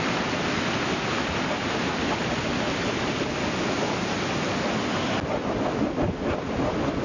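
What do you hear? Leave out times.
Ocean surf breaking, mixed with wind blowing on the microphone.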